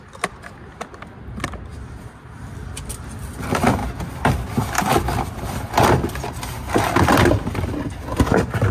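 Plastic fender liner of a Volkswagen Golf Mk7 being wrestled out of the front wheel well: a run of scraping, rustling and knocking as it flexes and comes free, after a few light clicks at the start, with a sharp knock near the end.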